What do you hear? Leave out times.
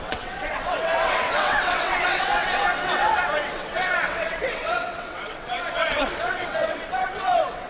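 Arena crowd shouting and calling out during a boxing round, many voices at once, with a few sharp smacks of gloves landing.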